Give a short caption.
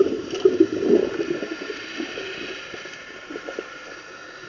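Muffled underwater sound picked up by a submerged camera.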